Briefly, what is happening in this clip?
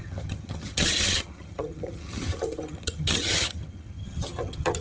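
A DeWalt cordless drill fitted with a socket runs in short bursts, backing out the oil pan bolts on a small-block Chevy 350.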